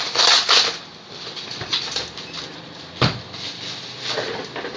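Bubble wrap crinkling and rustling as a bubble-wrapped package is handled and pulled at, loudest in the first second. About three seconds in there is a single sharp snap.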